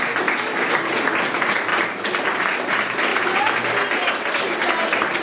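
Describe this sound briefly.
Audience applauding in a small room.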